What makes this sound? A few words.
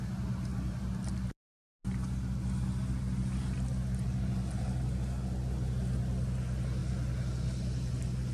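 engine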